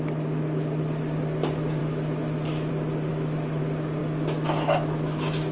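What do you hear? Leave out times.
Steady low electrical hum.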